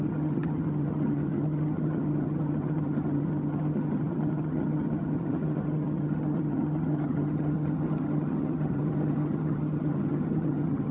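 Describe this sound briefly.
Boeing 767-300 cabin in flight, heard from a window seat beside the engine: the steady drone of the turbofan engine and rushing air, with an even low hum and no change in pitch or level.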